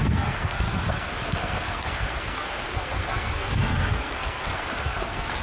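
Wind buffeting the microphone in uneven low rumbling gusts, over a steady rushing hiss.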